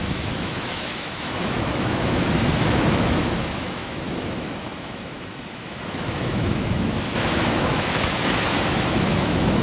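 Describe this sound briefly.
Ocean surf.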